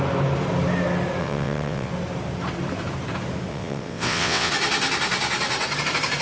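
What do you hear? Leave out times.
A car engine being started and running, with a steady low engine note.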